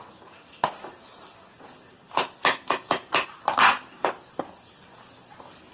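A knife chopping vegetables on a cutting board: a few single chops, then a quick run of about eight sharp chops in a little over two seconds, the loudest near the middle of the run.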